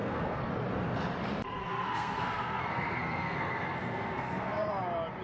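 Gerstlauer Euro-Fighter steel roller coaster train running along its track, a loud steady rush of noise echoing in a large indoor hall, with crowd voices mixed in. The sound changes abruptly about one and a half seconds in.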